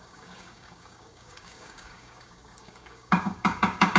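Pan of curry sauce simmering faintly on the stove, a soft steady bubbling. Near the end a quick run of sharp knocks as the wooden spoon strikes the pan several times.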